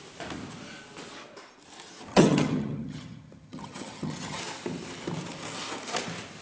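Heavy hewn timber beams being set down and shifted on other beams: one loud wooden thud about two seconds in, then several lighter wooden knocks.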